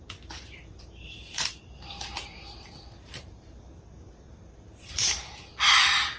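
Small clicks and taps of a spatula spreading frosting on a cupcake, with a sharp knock about one and a half seconds in and a louder one near the end, followed by a short scrape.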